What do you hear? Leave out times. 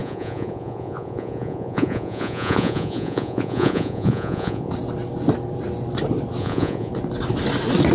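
Handling noise of a product box being unpacked: scattered clicks, knocks and rustles.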